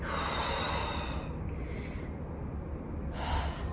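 A woman breathing hard with exertion: one long breath out in the first second or so and a shorter breath near the end.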